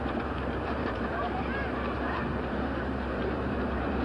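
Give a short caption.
Indistinct voices of roadside spectators as a pack of runners passes, over a steady rumbling noise and low hum.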